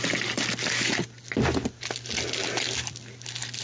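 Clear plastic coin bag crinkling and rustling as it is handled and worked open, with a soft thump about one and a half seconds in.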